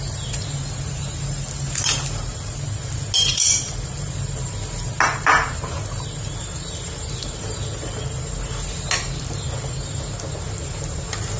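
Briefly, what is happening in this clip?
A metal spoon and spatula clinking against an aluminium wok now and then, about a dozen short clinks, while minced meat is spooned into the broth. A steady low hum runs underneath.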